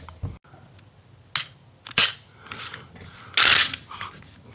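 A Gen 5 Glock 19 fitted with a HYVE Monarch trigger being dry-fired and its slide worked: separate sharp clicks of the trigger breaking and resetting, with a longer, louder clatter a little past halfway.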